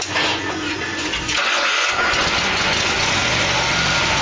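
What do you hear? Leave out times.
The 20 HP Onan twin-cylinder engine of a 1986 Craftsman III lawn tractor being started.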